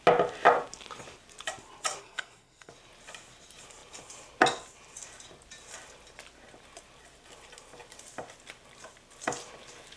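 Wire whisk stirring cake batter in a stainless steel bowl, its wires clinking and scraping against the metal in an irregular run of taps. There are a few sharper knocks, two of them just at the start.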